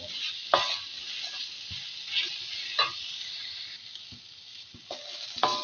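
Spatula stirring and scraping spices and garlic frying in oil in a wok, over a steady sizzle. A few sharper scrapes of the spatula on the pan stand out; the sizzle eases briefly near the end.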